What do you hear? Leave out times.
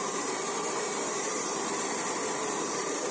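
Handheld hair dryer running steadily on its lowest power setting with hot air, a constant, even blowing noise.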